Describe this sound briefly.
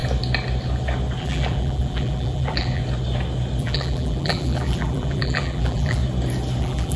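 Close-up chewing of creamy pasta and parmesan-crusted chicken, with small wet mouth sounds and scattered clicks of a fork against the plate as the chicken is cut, over a low steady hum.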